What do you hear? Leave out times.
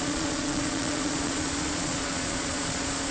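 Electric motor and propeller of a Freewing P-51D RC model plane in flight, heard from an onboard camera: a steady whine over heavy wind rush.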